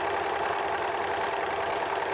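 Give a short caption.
W6 N454D overlock machine running, sewing a gathering seam on single-layer cotton.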